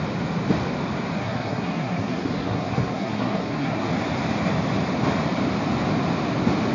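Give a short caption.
Ocean surf.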